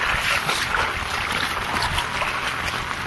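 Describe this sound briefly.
Steady hiss of light rain on shallow floodwater, with soft splashes of wading through it.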